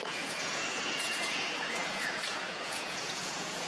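Outdoor background hiss with a sharp click about a quarter second in and a smaller one about two and a half seconds in.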